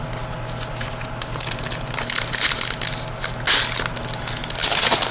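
Trading cards being handled in the hands: cards slid and flicked through a stack, giving a run of crisp clicks and rustling snaps, busiest near the middle and end.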